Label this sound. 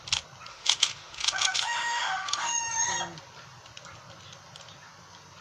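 rooster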